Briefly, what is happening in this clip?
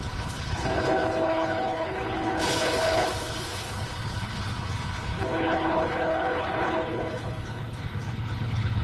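Nathan Airchime K3LA three-chime air horn on a Union Pacific GE AC44CW diesel locomotive, sounding a series of long and short blasts as the train approaches and passes.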